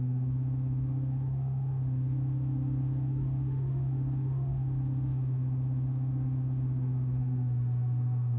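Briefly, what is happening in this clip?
Inside the cabin of a Ford Crown Victoria Police Interceptor with its 4.6-litre V8, driving along: a loud, steady low engine and road drone.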